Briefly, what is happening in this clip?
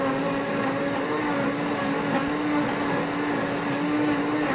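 Countertop electric blender switched on.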